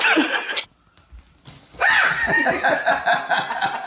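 A cat yowls open-mouthed at another cat, and the sound cuts off abruptly under a second in. After about a second of silence, a small dog yips in a rapid run of short, high calls, about four or five a second.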